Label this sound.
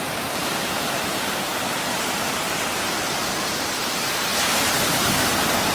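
waves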